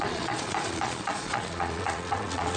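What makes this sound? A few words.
knife chopping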